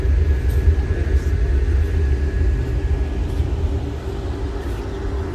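Low, uneven outdoor rumble with a faint steady high whine that fades about halfway through.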